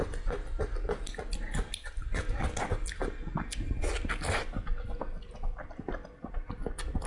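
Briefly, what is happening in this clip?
A person chewing and biting braised pig's trotters close to the microphone: a dense run of sharp, wet clicks and crackles.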